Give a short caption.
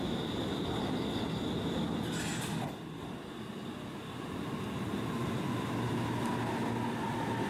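JR East E233 series electric train pulling into the platform and braking to a stop.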